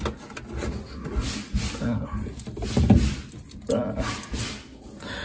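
Small plastic water bottles being picked up and set back on a refrigerator shelf by hand, making a series of light knocks and handling rustle.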